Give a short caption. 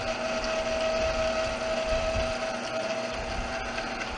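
An 8×12 benchtop mini metal lathe running under cut as a 3/8-inch boring bar machines a brake rotor hub, its motor and gears making a steady whine over the cutting noise.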